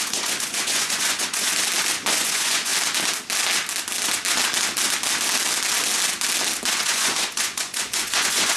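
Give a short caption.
Ground fountain firework spraying sparks: a steady hiss, dense with crackling pops throughout.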